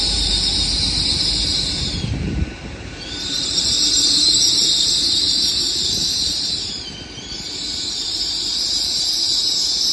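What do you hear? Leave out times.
Great Western Railway Hitachi Intercity Express Train moving slowly through the station with a low rumble, and a high-pitched wheel squeal that swells and fades several times.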